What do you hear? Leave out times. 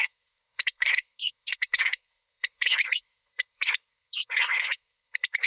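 Common quail calling over and over.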